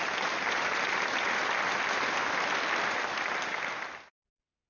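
Applause: steady clapping that cuts off abruptly about four seconds in.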